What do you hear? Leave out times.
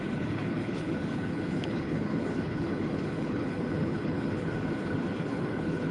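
Steady cabin noise inside a Boeing 737-900ER over the wing: the CFM56-7B engines and rushing air, with several steady whining tones on top.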